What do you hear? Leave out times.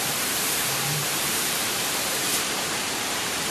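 Large dual-head CO2 laser cutting machine running: a steady, even rushing noise.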